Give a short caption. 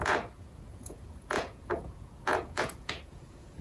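Wooden pencil cracking and splintering under a stiletto heel's pressure.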